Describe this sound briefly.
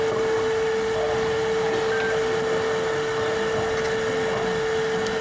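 A steady single-pitched hum held unbroken throughout, over the rushing noise and faint murmur of a crowded hall.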